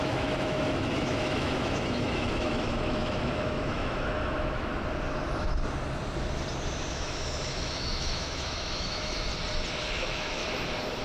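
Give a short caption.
Electric locomotive hauling double-deck passenger coaches past.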